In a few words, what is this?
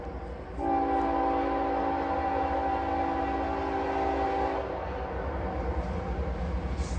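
train horn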